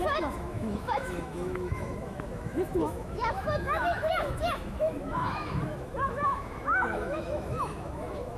Parc de Belleville, Rue des Couronnes, Paris, France - Parc de Belleville
recorded w/ Zoom H4n